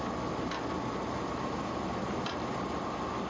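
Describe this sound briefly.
Brush-roller potato washing and peeling machine running, with water spraying and potatoes tumbling over the rotating brush rollers.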